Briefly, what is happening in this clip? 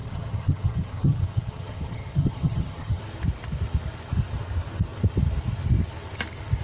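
Small plastic toys handled over a plastic toy bathtub.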